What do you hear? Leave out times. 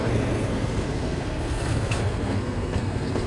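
Double-stack intermodal freight cars rolling past: a steady rumble and clatter of steel wheels on the rails, with a few brief high-pitched wheel squeals.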